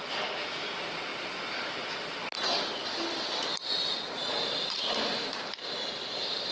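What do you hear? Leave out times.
Sharp cracks of a .22 PCP air rifle firing over a steady background hiss.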